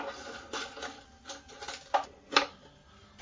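Violin strings being slackened off: wooden tuning pegs turned in the pegbox, giving a series of about eight sharp clicks and creaks, with faint ringing from the loosening strings.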